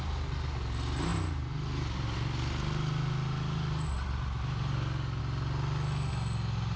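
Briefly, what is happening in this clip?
Ducati Monster's V-twin engine pulling a rider along a winding road, its note dropping and climbing again several times with the throttle and gear changes.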